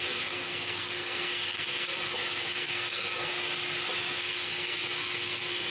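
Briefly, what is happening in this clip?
Sliced potatoes and pointed gourd (parwal) sizzling in oil in a metal kadhai while a metal spatula stirs them.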